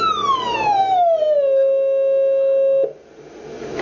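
Auxetophone air-powered amplifier, its valve plates driven by an electrodynamic shaker, sounding a test tone that glides down in pitch like a siren, settles on a steady lower note, then cuts off suddenly about three seconds in.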